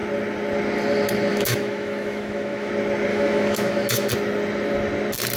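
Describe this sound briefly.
A rag rubbed against a rusty steel pipe stub.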